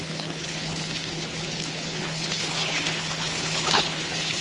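Bone-in ribeye steak and foil-tray asparagus sizzling steadily over hot charcoal on the grill grate. About four seconds in, metal tongs rustle and tap in the aluminium foil as the asparagus is turned.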